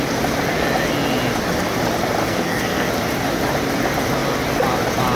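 Steady city rain falling, an even hiss of drops, with a few sharper drips near the end.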